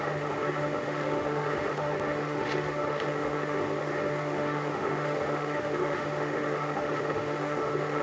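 Steady whirring hum of a small household electric appliance running, with a couple of faint ticks about three seconds in.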